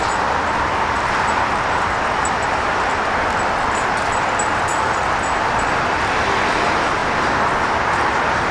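A steady outdoor rushing noise with no rhythm or pitch, and faint light crackles over it.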